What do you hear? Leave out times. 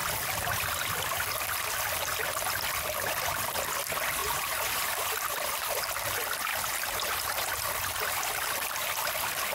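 Small brook trickling over a mossy step in a little cascade and splashing onto stones in a shallow pool, a steady babble of running water.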